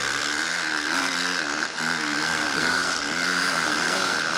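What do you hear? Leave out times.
Motocross dirt bike engine revving hard and easing off again and again as it is ridden round a dirt track, the pitch climbing and falling with each burst of throttle.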